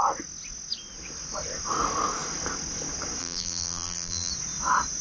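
Insects trilling steadily in one high, even tone. A few short, soft sounds come through just after the start, about two seconds in, and near the end.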